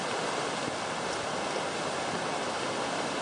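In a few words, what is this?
rushing noise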